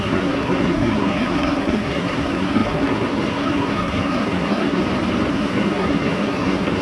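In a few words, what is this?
engine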